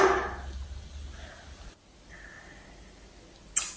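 A sharp knock as an aluminium drinks can is set down on a wooden table, with a short metallic ring that fades within about half a second, followed by faint handling of the glass.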